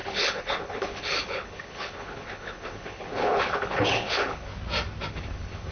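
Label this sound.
breathing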